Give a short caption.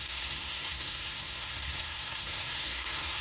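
Chicken and bell-pepper stir-fry sizzling steadily in a pan, growing slightly louder.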